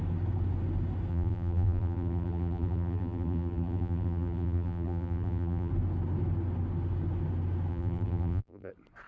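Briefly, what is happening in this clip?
Steady road and engine noise of a car cruising at highway speed, heard from inside the cabin: a loud, even low drone with no break.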